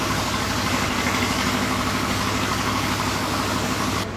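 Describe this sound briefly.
Storm noise.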